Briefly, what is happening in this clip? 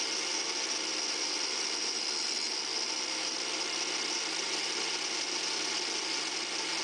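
Bosch angle grinder running with its abrasive wheel pressed against a hardened steel ball screw that turns in a small lathe, giving a steady, high grinding hiss without a break.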